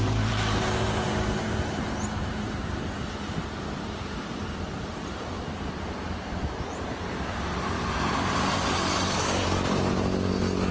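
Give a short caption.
Road traffic on a busy highway, with cars, trucks and motorbikes passing. It is a steady low rumble that swells several times as vehicles go by.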